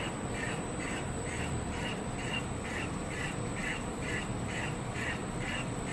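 CNC notching machine notching a steel tube in a steady rhythm, a little over two strokes a second, over a continuous machine hum and a thin high whine.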